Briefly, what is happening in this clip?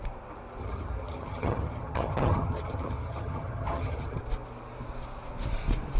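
A series of bumps and knocks.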